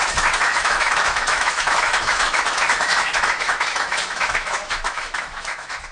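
Audience applauding, fading out gradually over the last few seconds.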